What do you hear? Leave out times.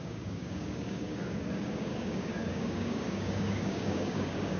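Several racing lawn mowers' small engines running hard together.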